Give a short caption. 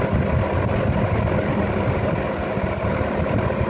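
A running machine: a steady low rumble with a faint, even hum.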